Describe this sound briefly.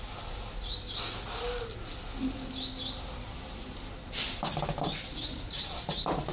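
Scattered sharp knocks and taps.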